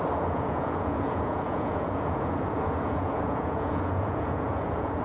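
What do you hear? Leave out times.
Steady running noise heard inside an MTR M-Train (Metro-Cammell electric multiple unit) car travelling through a tunnel on the Island Line: a continuous rumble of wheels on rail and the train's drive.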